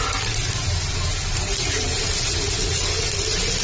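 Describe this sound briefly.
Grated-potato tikkis shallow-frying in oil on a tawa with a steady sizzle. A metal spatula scrapes and clicks against the pan a handful of times as the patties are flipped.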